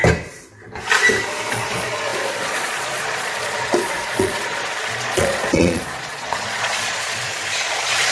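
Raw chicken pieces hitting hot peanut oil in a stainless steel pot and frying with a steady sizzle. A few clatters of the spoon and bowl as the chicken is scraped in at the start, and several knocks of the spoon against the pot a few seconds later, the loudest just past the middle.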